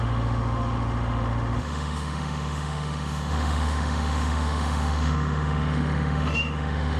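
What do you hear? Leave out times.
Tractor engine idling steadily.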